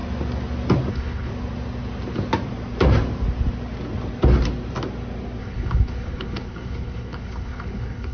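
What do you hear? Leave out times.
Plastic wire-harness connectors being pressed at their tabs and wiggled off an LG dryer's control board, giving irregular sharp clicks and knocks, about ten in all.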